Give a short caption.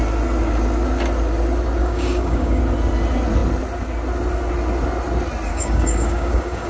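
Heavy diesel engines of an excavator and dump truck running steadily under load.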